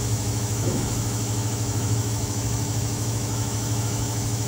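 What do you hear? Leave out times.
Steady low mechanical hum with a faint high hiss, unchanging throughout.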